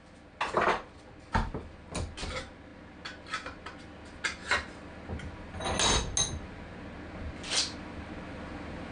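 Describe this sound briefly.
Hammer blows on a metal sheet clamped in a bench vise.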